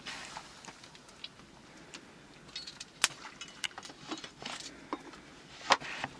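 Metal ladle scooping hot liquid from a cooking pot and pouring it into an aluminium pan: short splashes of pouring and sharp clinks of the ladle against the metal, several times.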